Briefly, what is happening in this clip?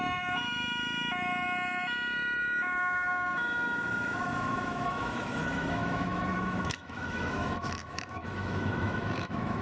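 Dutch ambulance two-tone sirens, alternating between a high and a low note.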